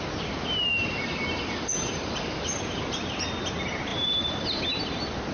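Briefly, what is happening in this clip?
Songbirds singing: scattered chirps and short whistled phrases over a faint steady hiss.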